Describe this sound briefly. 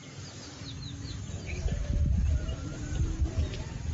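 Outdoor rural ambience: scattered small bird chirps throughout.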